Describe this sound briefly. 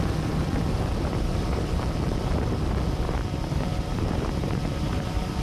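Multirotor drone's motors and propellers whining steadily, heard through its own onboard camera with wind noise on the microphone.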